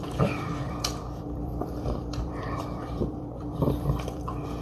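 Foil-lined burger wrapper crinkling and rustling in short bursts as a burger is unwrapped and lifted out by hand.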